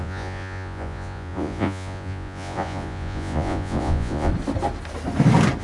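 Microfiber cleaning cloth scrubbing and wiping the inside of a microwave: an irregular rubbing with a few short knocks, loudest just before the end.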